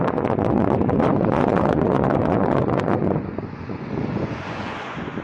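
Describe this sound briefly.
Road traffic: cars passing one after another, their tyre and engine noise swelling and fading, with wind buffeting the microphone.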